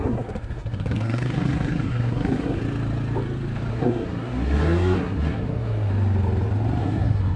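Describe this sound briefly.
Yamaha Grizzly 700 ATV's single-cylinder engine running under way, its pitch rising and falling again and again as the throttle is opened and eased off.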